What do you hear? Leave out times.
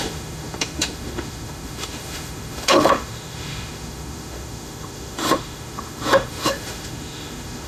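Scattered knocks, clicks and rustles of hands and tools on a wooden 2x6 frame during measuring and marking.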